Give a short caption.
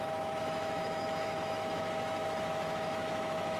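Aircraft engine running steadily in flight: a constant loud drone with a steady whine held at an even pitch.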